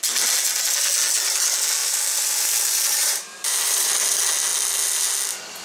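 Arc welding thick steel riser plates onto a frame's engine mounts: a steady hiss in two long runs with a short break about three seconds in, dropping to a quieter hiss near the end.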